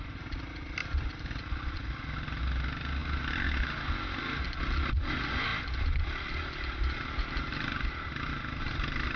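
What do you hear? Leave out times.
Dirt bike engine running while riding a rough trail, heard through a helmet-mounted camera with low wind rumble and rattling, punctuated by about five sharp knocks.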